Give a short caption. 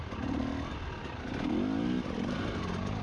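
Enduro dirt bike engine being ridden hard, revving up and down again and again.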